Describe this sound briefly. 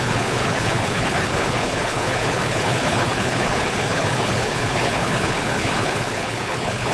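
Steady rushing noise of blast furnace plant machinery, with no distinct tones or knocks.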